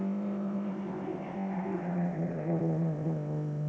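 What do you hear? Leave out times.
Pickup truck engine held at full throttle while pulling a weight sled.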